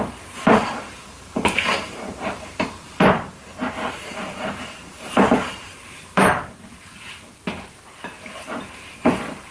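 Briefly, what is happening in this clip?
Handle end of a spoon scraping and knocking against the side of a glass mixing bowl while working a stiff, shaggy no-knead bread dough: irregular soft scrapes and clicks, with a few sharper knocks.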